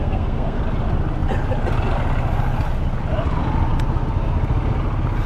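Steady low rumble of street traffic, with motorcycles and a bus waiting close by, and people talking in the background.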